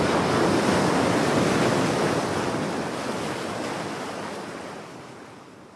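Ocean surf washing onto a beach, a steady rush of noise that fades away over the last few seconds.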